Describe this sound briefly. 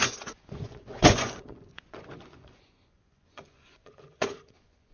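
Fishing gear being loaded onto a metal beach cart.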